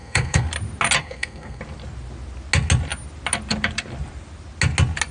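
Torque wrench with an extension and socket working the wheel's lug nuts: sharp metal clicks and clinks in three short bursts, a few seconds apart.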